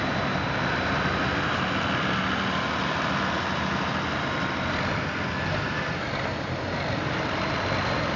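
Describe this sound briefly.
Diesel farm tractor engines running steadily, with a tractor driving close by.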